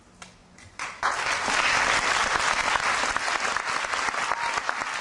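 Audience applause: a few scattered claps, then the whole audience breaks into full clapping about a second in.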